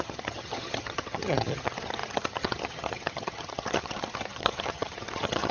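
Heavy rain falling steadily on a tarp overhead, with many large drops striking it sharply and irregularly.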